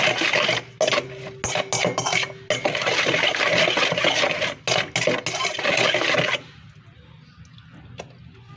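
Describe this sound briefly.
A metal spoon stirring and scraping around a stainless-steel bowl of dark liquid marinade, a dense run of quick clinks and scrapes.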